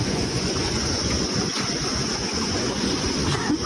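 Shallow rocky river rushing and splashing over stones close to the microphone: a loud, steady rush of water.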